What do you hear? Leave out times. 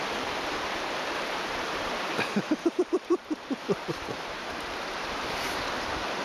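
Shallow stream running steadily while a dog wades and paws at stones in the water.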